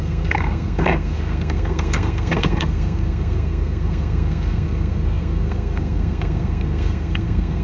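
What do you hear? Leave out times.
Steady low room hum.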